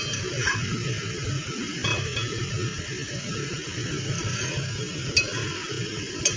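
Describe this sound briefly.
Metal spoon stirring sliced onions simmering in sauce in a non-stick pot, with about eight sharp clinks of the spoon against the pot over a steady low background.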